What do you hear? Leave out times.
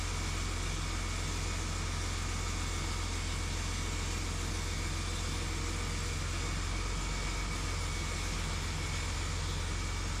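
Tractor engine running steadily, a low even drone, as it pulls a plow slowly along the floor.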